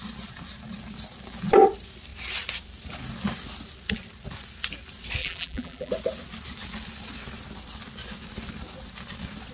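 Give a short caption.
Comet cleanser powder poured and shaken from its canister onto a wet, foamy paste, falling in soft sprinkles with a few light taps.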